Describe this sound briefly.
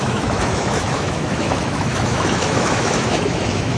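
Lake water lapping and washing among shoreline rocks, with the steady low hum of a distant motorboat underneath.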